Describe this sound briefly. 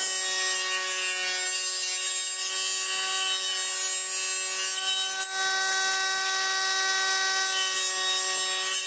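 Table saw running and ripping a softwood board along the fence: a steady whine from the blade with a hiss of cutting wood.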